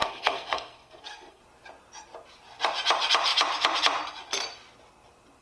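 Scraper tool scraping a freshly finished 3D print off the printer's bed, in two bouts of quick scraping strokes, the second longer and denser; the print is stuck fast to the bed.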